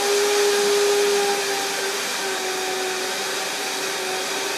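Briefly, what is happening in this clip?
Vitamix blender motor spinning up.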